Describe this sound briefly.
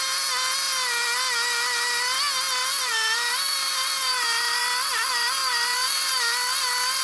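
Arctic Cat ZR 700 snowmobile's two-stroke engine running, a high-pitched whine whose pitch wavers up and down throughout: unstable RPM, which the owner takes for a spark problem.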